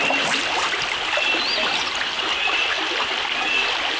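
Flowing water of a shallow, rocky stream, a steady rushing noise with a few small splashes.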